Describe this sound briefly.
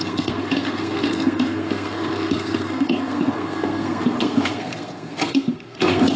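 Clattering knocks as flour is tipped into a steel mixer bowl.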